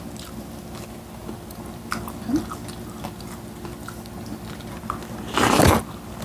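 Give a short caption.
Close-miked eating at a table: soft chewing, lip smacks and small mouth clicks.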